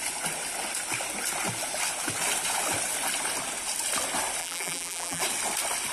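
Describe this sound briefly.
A swimmer splashing through pool water with arm strokes and kicks, a run of irregular splashes over a steady rush of water.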